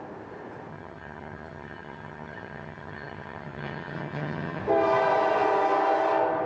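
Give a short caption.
Diesel freight locomotive horn sounding long blasts as the train approaches and passes, the first faint and distant.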